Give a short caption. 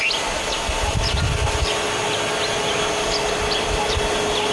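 Dry-forest ambience: scattered short bird chirps over a faint steady hum.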